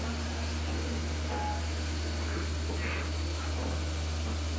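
CNC vertical machining centre milling metal parts with an end mill: steady machine noise over a constant low hum.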